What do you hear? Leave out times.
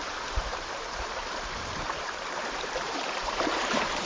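Shallow river rushing steadily over a gravel riffle.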